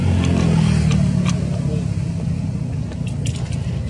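A vehicle engine's low steady hum, easing after about two seconds, with scattered faint sharp clicks in the second half.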